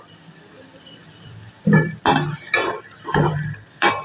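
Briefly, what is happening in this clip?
A perforated metal frying spoon knocking and clinking against the side of a metal wok as kababs are turned in hot oil, in about a dozen sharp, irregular strikes.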